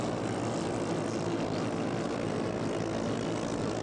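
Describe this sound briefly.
Several 6–7 hp ketinting longtail racing boat engines running flat out together, a loud, steady, high-revving drone that holds at one pitch.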